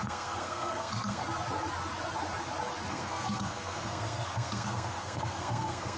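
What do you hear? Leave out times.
A few scattered computer mouse button clicks over faint hiss.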